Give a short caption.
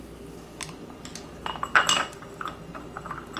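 Small metal hand tools, a screwdriver and needle-nose pliers, clicking and clinking against a lamp socket and its terminal screw as a wire is bent into a hook around the screw.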